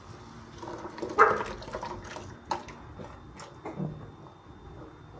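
Boiled soybeans draining in a metal strainer over a stainless steel sink: water dripping and splashing, with a few light knocks of the strainer, the loudest about one and a half seconds in.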